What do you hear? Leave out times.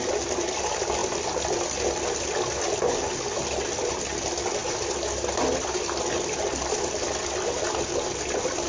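Tap water running steadily into a wash basin, a continuous splashing rush, with a few short knocks or splashes standing out.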